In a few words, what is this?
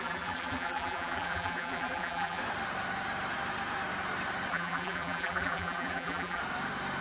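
motorcycle engine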